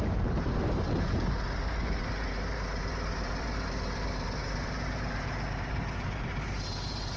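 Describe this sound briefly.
Caterpillar Challenger MT875 rubber-tracked tractor's diesel engine running steadily, heard close by.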